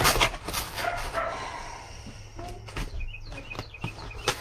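A dog barking in a room, with paper and cardboard rustling as a box is handled.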